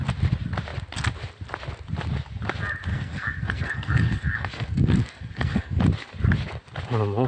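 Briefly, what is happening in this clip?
Footsteps and phone-handling thumps from someone walking along a paved road with a phone in hand.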